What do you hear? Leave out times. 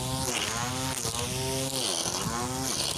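Battery-powered string trimmer's electric motor whining as its spinning head cuts grass.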